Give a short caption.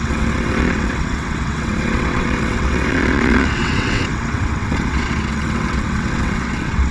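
Honda CRF four-stroke dirt bike engine running steadily as it rides along a gravel trail, heard from the rider's helmet camera with constant wind rush.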